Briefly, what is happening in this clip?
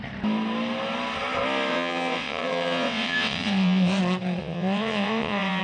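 Rally car engines revving hard through gear changes as several cars pass one after another, the pitch climbing and dropping with each shift.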